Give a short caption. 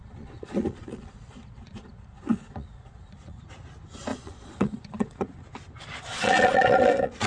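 Hands working the plastic washer fluid bottle and its new pump into place in a Mitsubishi Shogun/Pajero's front wheel arch: scattered clicks and knocks of plastic parts.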